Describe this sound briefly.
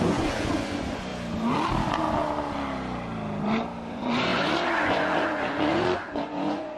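High-performance supercar engines revving and accelerating hard past, one run after another, the pitch rising and falling with each blip and gear change.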